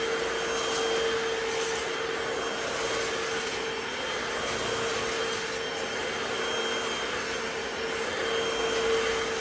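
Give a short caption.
Hoover FloorMate wet hard-floor cleaner running steadily while pushed back and forth over a laminate floor. Its suction motor gives a constant hum with a thin high whine above it, swelling slightly with the strokes.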